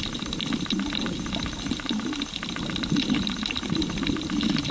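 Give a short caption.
Underwater reef ambience picked up by a camera underwater: an uneven, muffled low rumble of moving water with many scattered faint crackling clicks.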